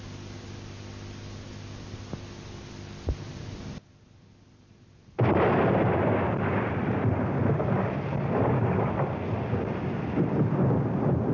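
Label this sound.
thunder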